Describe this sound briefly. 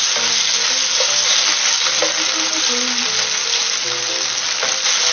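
Small pieces of chicken sizzling in hot oil in a frying pan, while a wooden spatula stirs them, with a few sharp clicks of the spatula against the pan.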